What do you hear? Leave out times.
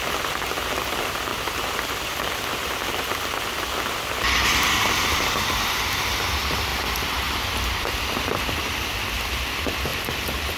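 Steady rain falling on trees and grass: an even hiss with scattered small drops.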